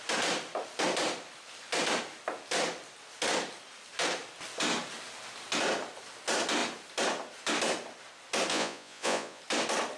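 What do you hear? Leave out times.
Timber beams being struck to drive a Japanese kama tsugi (gooseneck) joint together.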